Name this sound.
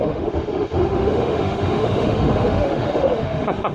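tractor engine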